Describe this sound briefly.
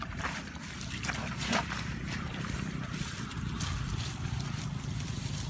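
Steady low wind rumble on the microphone, with a few short sharp clicks or knocks.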